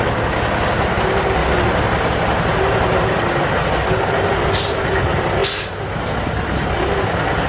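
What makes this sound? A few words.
diesel truck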